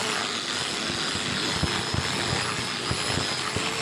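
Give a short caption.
Electric angle grinder with a sanding disc running continuously while sanding a wooden block. Its whine drops in pitch whenever the disc is pressed into the wood and climbs back when it is eased off, several times over, over a gritty scrubbing of abrasive on wood.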